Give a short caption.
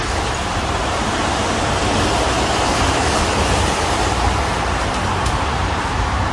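Road traffic passing on a multi-lane road.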